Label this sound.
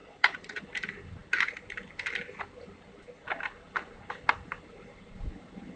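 clicking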